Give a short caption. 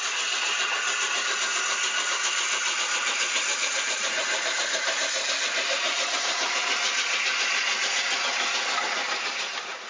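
A steam locomotive working hard, its exhaust a loud, continuous rush.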